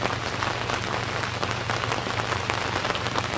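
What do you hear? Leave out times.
Rain falling steadily on the river, with a steady low hum underneath.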